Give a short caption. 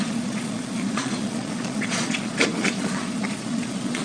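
Cat eating soaked freeze-dried raw lamb from a steel bowl: faint, irregular small chewing and licking clicks, over a steady low hum.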